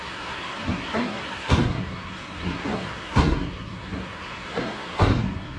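Knocks and clunks from hand work on top of a flathead six-cylinder engine: three loud knocks about a second and a half apart, with fainter taps between them.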